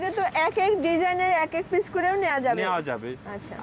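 Speech only: a person talking steadily, with no other sound standing out.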